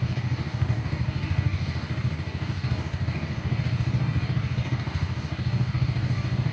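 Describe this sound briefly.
Yamaha automatic scooter's single-cylinder engine idling steadily just after being kick-started, having sat unused for a long time.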